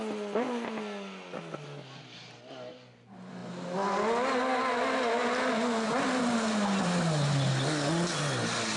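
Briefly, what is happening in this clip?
Sport-prototype race car's engine at full throttle on a hill climb, its pitch climbing as it revs up through the gears and dropping on the brakes into each bend, again and again.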